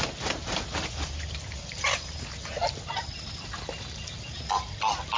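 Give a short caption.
Domestic geese honking in short, separate calls.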